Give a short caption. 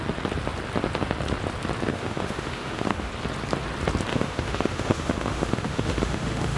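Steady rain falling, with many single drops ticking sharply among the wash of rain noise.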